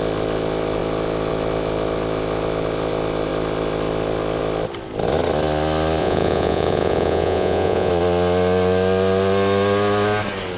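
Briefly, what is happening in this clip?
Motorcycle engine running under way.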